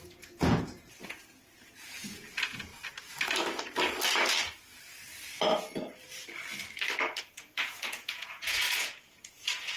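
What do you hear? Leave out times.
Household handling noises.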